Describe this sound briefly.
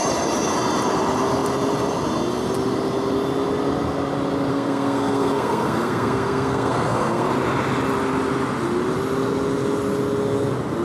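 Škoda 26T low-floor tram running by over a steady rumble.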